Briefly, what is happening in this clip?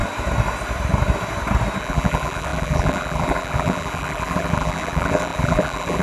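Electric hand mixer running, its beaters churning thick cake batter in a glass bowl, with a steady high whine and uneven low thuds.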